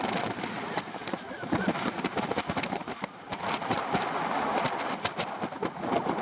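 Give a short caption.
Airflow over the microphone in paraglider flight: a steady rush of wind, uneven in strength, with frequent crackling buffets.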